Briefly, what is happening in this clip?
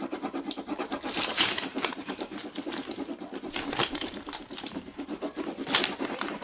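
Coloured pencil scribbling on a sheet of paper as a child colours in, a rapid back-and-forth scratching with a few sharper taps of the lead.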